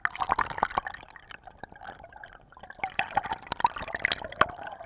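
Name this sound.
water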